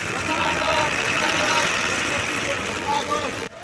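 A crowd of protesters shouting slogans together, many voices over a steady street-noise background; the sound drops abruptly near the end.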